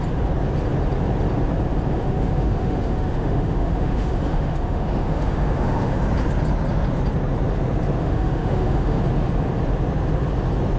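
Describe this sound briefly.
Semi truck driving at highway speed, heard from inside the cab: a steady low drone of diesel engine and road noise.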